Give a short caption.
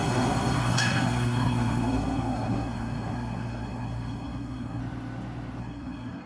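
Fire engine driving past.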